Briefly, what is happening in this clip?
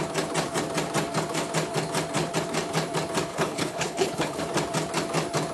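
CNY computerized embroidery machine stitching at speed.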